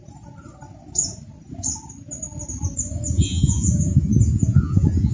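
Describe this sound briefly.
Small birds chirping.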